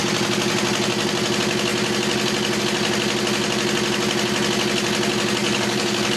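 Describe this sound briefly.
Stationary diesel engine driving a tubewell pump by a flat belt, running steadily at constant speed with a fast, even knocking beat.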